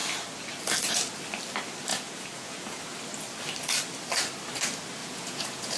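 Small terrier crunching dry kibble pieces picked up off the floor: faint, sharp crunches in short clusters, a few about half a second in and more around three and a half to four and a half seconds in.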